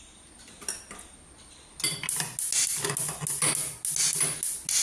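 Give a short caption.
Handheld gas lighter clicking again and again at a gas stove burner.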